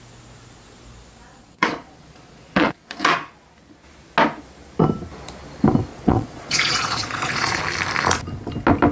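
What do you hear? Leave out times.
A run of kitchen preparation sounds: short knocks and clicks as ingredients go into a mixer-grinder jar, and liquid pouring.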